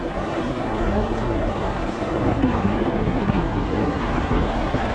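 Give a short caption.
Sea waves washing onto the shore in a steady rush, with wind buffeting the microphone.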